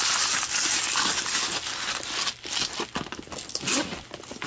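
Paper stuffing crinkling as it is handled in and around a handbag, with rustling and a few light knocks from the bag being moved.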